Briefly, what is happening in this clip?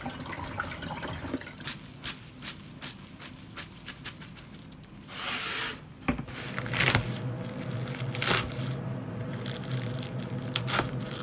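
Kitchen water sounds. A pot of water boils steadily on a gas burner, with scattered drips and small knocks.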